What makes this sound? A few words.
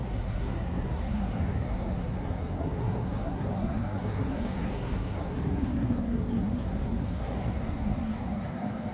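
road traffic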